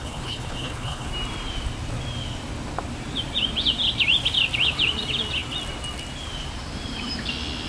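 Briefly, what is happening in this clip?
Songbirds singing outdoors.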